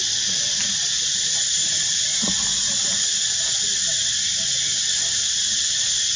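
Steady, high-pitched drone of forest insects.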